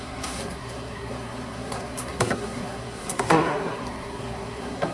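A few clicks and knocks of the cross trainer's plastic and metal parts being handled as its rear platform is taken off, the loudest knock about three and a half seconds in and ringing briefly, over a steady low hum.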